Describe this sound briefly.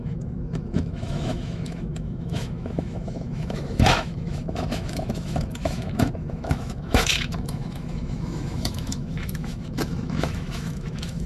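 Cardboard mailer box handled and pulled open by hand: scattered small clicks, scrapes and crackles.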